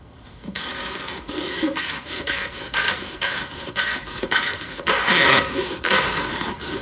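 Razor blade scraping celluloid binding on the edge of a 1971 Gretsch guitar body, in short repeated strokes of about three a second that start about half a second in and grow louder near the end. The blade is taking the binding down to the thickness of the body edge.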